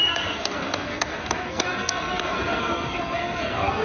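A quick, even run of sharp hand claps, about three a second, stopping about two and a half seconds in, over the hubbub of a gym crowd. A steady, high buzzer tone cuts off about half a second in.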